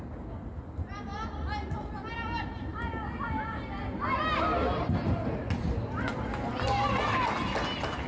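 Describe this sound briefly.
Voices shouting and calling during a youth football match, some of them high children's voices.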